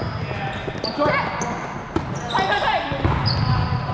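Sneakers squeaking on a hardwood gym floor as volleyball players shuffle and move during a rally: many short, high squeals, some sliding up or down in pitch, over the rumble of footsteps in a large reverberant hall. A single sharp knock comes about two seconds in.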